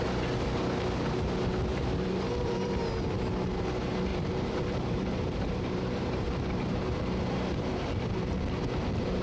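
Jet boat's engine running steadily at cruising speed, a constant drone with the hiss of water rushing past the hull, heard from on board.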